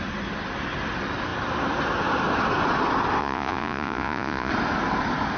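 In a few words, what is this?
jet engine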